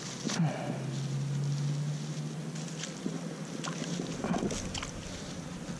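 Short rustles and crunches as gloved hands pick dead crawfish off the grass and drop them into a plastic bag, over a faint low hum in the first few seconds.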